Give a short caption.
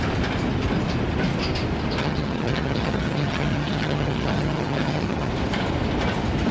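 Freight train of boxcars rolling past, its steel wheels running over the rails with a steady noise.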